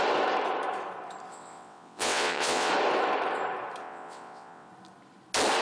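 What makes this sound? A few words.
handgun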